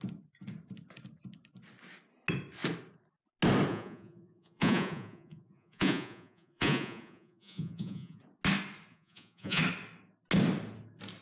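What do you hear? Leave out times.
Hammer blows on the back of a hatchet wedged in a section of ash log, driving it down to split out a handle blank along the grain. After a few light taps.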